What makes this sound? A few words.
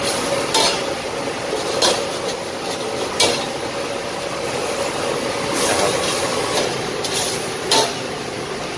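wok ladle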